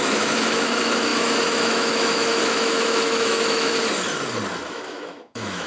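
Small electric food processor chopping green bell pepper, carrot and garlic, its motor and blade running hard with a steady hum. It checks for an instant near the start, runs for about four and a half seconds, then winds down with falling pitch, followed by a shorter, quieter run near the end.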